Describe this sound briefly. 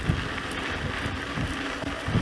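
Mountain bike being ridden on a sandy dirt track: steady tyre and drivetrain noise, with irregular low buffeting from wind on the microphone.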